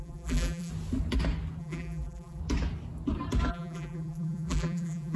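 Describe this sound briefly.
Handling noise.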